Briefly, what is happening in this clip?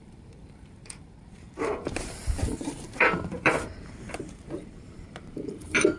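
Metallic clinks and knocks as a bolt is pushed through the bolt holes of a timber plate against a steel beam, to mark the hole positions on the steel.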